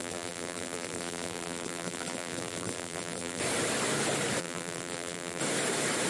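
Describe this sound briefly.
Steady rushing of a flowing stream.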